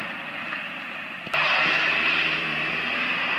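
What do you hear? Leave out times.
A Toyota pickup truck's engine running steadily.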